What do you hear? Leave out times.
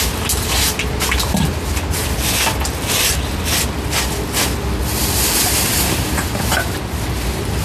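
Dog eating from a bowl: irregular crunching clicks, over a steady hiss of monsoon rain.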